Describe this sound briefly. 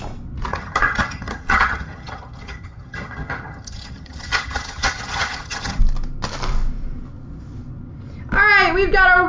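A cardboard Upper Deck Synergy hockey card box and its packs being torn open, the wrappers crinkling in a run of irregular rustling bursts.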